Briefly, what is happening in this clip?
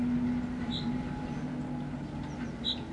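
Class 08 diesel-electric shunter, with its English Electric six-cylinder engine, running as it moves slowly along the yard tracks.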